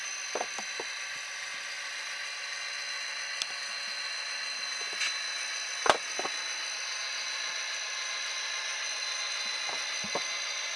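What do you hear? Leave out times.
HO-scale Athearn SD40T-2 model diesel locomotive running along the track: a steady high whine from its motor and drive, with a few sharp clicks.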